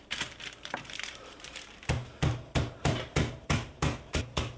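A beef cutlet in a plastic bag is pounded flat with the bottom of a cast-iron skillet on a wooden cutting board. For the first two seconds the plastic bag crinkles as it is smoothed over the meat. Then come steady, heavy thuds, about three a second.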